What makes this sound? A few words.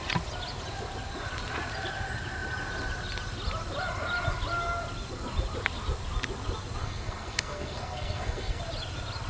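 rooster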